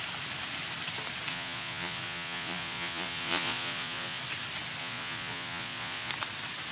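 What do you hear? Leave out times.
Steady rain falling, with scattered sharper taps of single drops close by.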